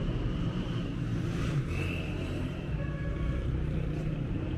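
City street traffic: cars and motorbikes driving past, their engines and tyres a steady low rumble, with a short high tone about two seconds in.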